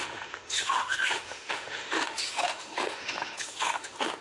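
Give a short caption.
Refrozen ice bars coated in matcha tea powder being bitten and chewed in big bites, close to a clip-on microphone: a long, rapid, irregular run of sharp crunches.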